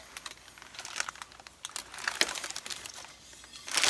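Clear plastic packing wrap crinkling faintly, with a few scattered soft clicks and rustles as it is handled.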